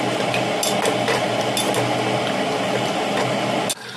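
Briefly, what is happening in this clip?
A steady mechanical kitchen hum with scattered sharp clinks of metal utensils against a kadai of cooking mutton curry.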